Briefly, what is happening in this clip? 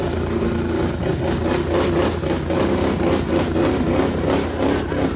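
Can-Am Outlander 800's V-twin engine revving in repeated bursts under heavy load while the quad is stuck in thick mud, over a steady low hum.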